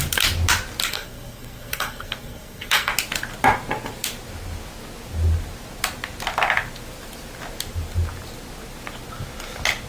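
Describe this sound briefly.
Plastic ice cube tray being twisted and flexed to pop out set wax-and-cotton-ball tablets.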